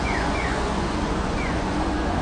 pedestrian crossing, near river, Gion, Kyoto - crossings sonority
6 November 2014, ~10:00